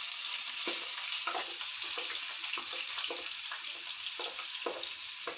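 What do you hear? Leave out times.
Freshly chopped onions sizzling in hot oil in a frying pan, a steady loud hiss.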